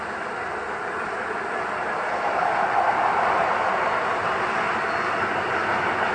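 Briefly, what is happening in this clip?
A freight train hauled by a DB class 151 electric locomotive running past.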